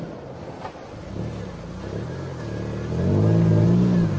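Toyota Tacoma pickup's engine pulling the truck through a deep off-road rut. It runs low at first, then the revs climb about three seconds in, hold for about a second, and drop back.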